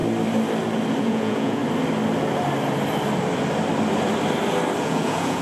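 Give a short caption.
A vehicle running.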